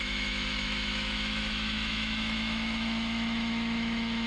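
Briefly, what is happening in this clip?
Ducati V-twin motorcycle engine pulling at steady mid revs with wind rush.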